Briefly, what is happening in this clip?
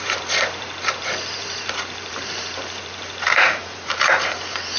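A knife dicing an onion on a cutting board: quiet, irregular taps and cuts.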